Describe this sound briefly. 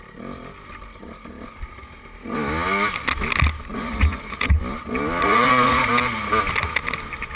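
KTM dirt bike engine being ridden hard, heard from the rider's helmet camera.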